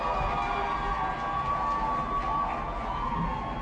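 Women in the audience ululating (zaghareet): several long, held, trilling calls sounding together over applause, easing a little near the end.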